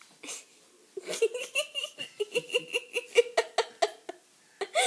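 High-pitched rhythmic laughter: a run of short 'ha' pulses, about four a second, starting about a second in and lasting some three seconds.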